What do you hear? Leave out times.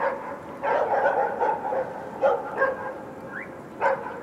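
A dog barking repeatedly.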